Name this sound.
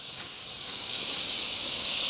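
fountain firework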